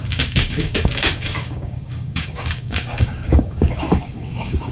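A pit bull's paws and claws tapping and clicking irregularly as she walks about.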